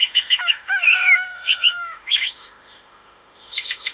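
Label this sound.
bird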